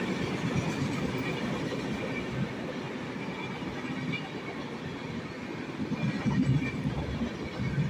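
LHB passenger coaches of an Indian Railways express rolling past on the track: a steady rumble of wheels on rail, swelling louder near the end.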